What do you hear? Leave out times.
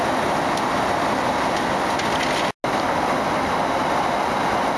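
Steady rushing cabin noise of a jet airliner in flight, a loud even roar of engines and airflow.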